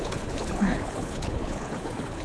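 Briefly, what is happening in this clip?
Kayak paddle blades dipping and splashing in river water with each stroke, over a steady rumble of wind on the microphone.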